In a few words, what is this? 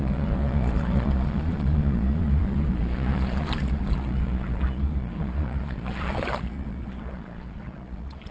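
pencil on paper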